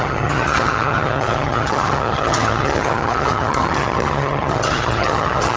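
Pickleball paddles striking plastic balls: a string of sharp pops, several a second, from ongoing play, over a background murmur of voices.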